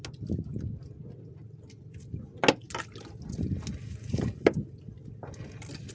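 Wet fishing net being hauled by hand into a small boat, with water splashing and dripping off it. Two sharp knocks, about two and a half and four and a half seconds in, are the loudest sounds.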